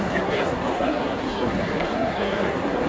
Midtown East, New York City, New York, USA - NYC, grand central station
NYC, grand central station, main hall, pedestrians, hum of voices;
15 February